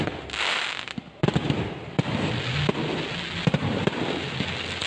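Aerial fireworks bursting: a string of sharp bangs, roughly one a second, over a steady hiss, with a louder rushing hiss about half a second in.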